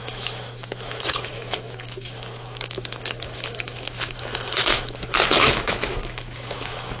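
Protective wrapping crinkling and rustling as it is unfolded and pulled off a small boxed device, with a few sharp, loud crackles about a second in and again around four and a half to five and a half seconds in.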